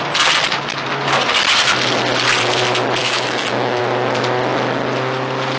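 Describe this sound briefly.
Rally car engine running under load, heard from inside the cabin over gravel road noise.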